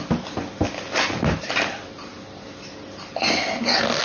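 Paper pages of a picture book being flipped: a run of quick flaps and taps, then a longer, louder rustle near the end as a page is turned over and smoothed by hand.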